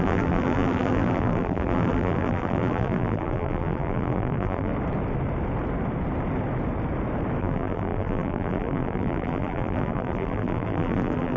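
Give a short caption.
Parkzone Radian glider's electric motor and folding propeller running at full power, heard from a camera right behind the prop: a loud, steady rush of prop wash on the microphone with a low hum.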